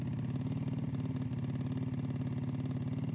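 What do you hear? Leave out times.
Race-tuned Yamaha Jupiter Z's single-cylinder four-stroke engine running on its stand, mostly a steady idle with a few throttle blips that make the pitch rise and fall.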